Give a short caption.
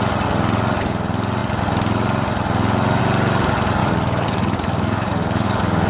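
Ride-on lawn mower engine running steadily at a constant speed while the mower stands still.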